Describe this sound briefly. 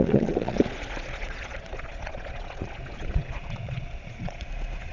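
Water gurgling and bubbling.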